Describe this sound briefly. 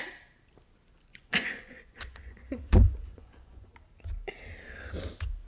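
A girl coughing repeatedly.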